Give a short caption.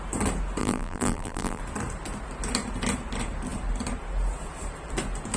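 Irregular run of small plastic clicks and flicks from the bristles of a cat self-groomer brush on the side of a litter box, snapping back as a cat rubs its face across them and a hand runs over them.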